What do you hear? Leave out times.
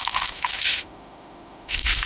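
Close-miked scraping and rubbing as a spatula digs soft lipstick out of its tube, with tissue paper rustling, heard in short separate bursts with silences between.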